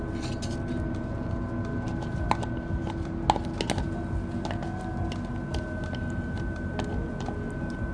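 Metal spoon clinking and scraping against a plastic cup while jam is scraped out, with a few sharp clicks between about two and a half and four seconds in, over a faint steady hum.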